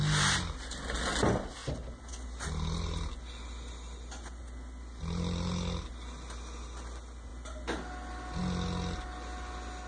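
English Mastiff snoring in her sleep: four low snores about three seconds apart. A sharp click about a second in is the loudest sound.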